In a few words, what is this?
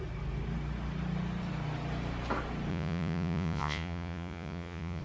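rumble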